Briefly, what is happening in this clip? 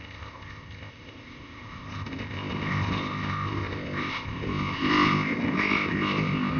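Off-road enduro motorcycle engine revving up and down as the rider works up a steep dirt climb.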